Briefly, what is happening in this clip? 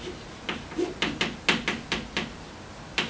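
Chalk writing on a blackboard.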